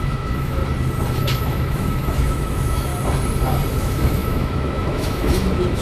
Bakov nad Jizerou train station recorded from a train.
Czech Republic